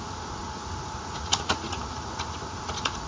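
Computer keyboard typing: a handful of scattered key clicks as a short phrase is typed, most of them in the second half, over a faint steady hum.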